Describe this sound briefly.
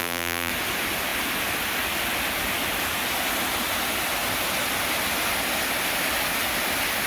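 Stream water spilling over a low concrete weir: a steady rush of falling water that doesn't let up.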